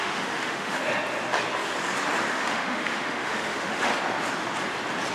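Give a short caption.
Ice hockey play: skate blades scraping the ice as a steady noise, with a few sharp clacks of sticks and puck spread through.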